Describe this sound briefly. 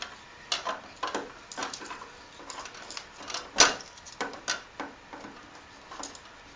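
Swiss Army knife screwdriver working the screw of a plastic outlet cover plate: irregular small clicks and scrapes of metal on the screw and plate.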